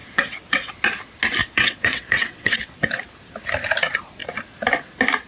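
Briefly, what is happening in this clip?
A utensil scraping cake batter out of a plastic mixing bowl into a cake tin.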